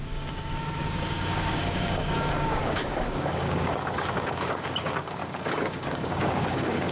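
A full-size van towing a small utility trailer loaded with an ATV driving past on a gravel road: steady engine hum, with tyres crunching gravel and the trailer clattering, the crackle growing busier as it passes.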